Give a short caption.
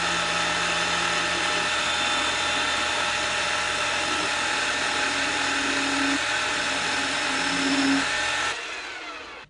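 Metal lathe running while a carbide insert turns down a small metal pin: a steady, high-pitched machine whine mixed with the hiss of the cut.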